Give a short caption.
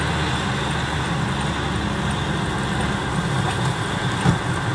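Heavy snowplow trucks' engines running as they drive along pushing snow with their plow blades.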